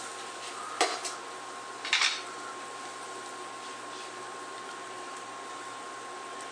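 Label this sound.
spatula and pan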